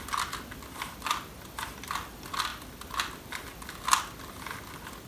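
Two Rubik's cubes being twisted by hand: faint, irregular plastic clicks as the cube layers turn, about two a second.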